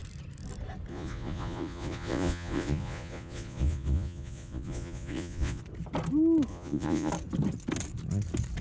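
A hooked redfish splashing and thrashing at the surface beside a fibreglass boat as it is reeled in, then knocking on the deck as it is landed, with a run of sharp knocks and clicks. A short vocal exclamation about two-thirds through.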